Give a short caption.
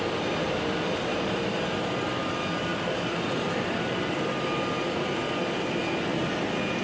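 Large metal-turning lathe running, spinning a 6-inch steel tool shank with coolant splashing over it: a steady mechanical noise with a few constant tones.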